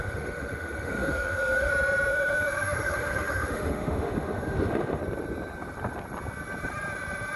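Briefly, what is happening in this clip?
Electric off-road skateboard's motors whining steadily while riding, the pitch rising and falling gently with speed, over the rumble of the wheels on the ground.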